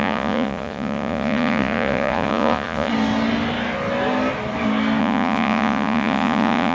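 Race car engine accelerating hard through the gears: its note climbs, drops back at each of three upshifts, then holds a steady high pitch for the last few seconds.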